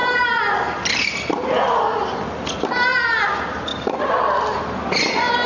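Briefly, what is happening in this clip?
Tennis rally on a hard court.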